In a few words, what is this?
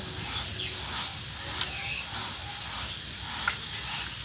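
sand sieve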